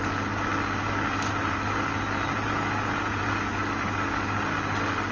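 Electric pedestal fan running: a steady low hum under a soft, even hiss.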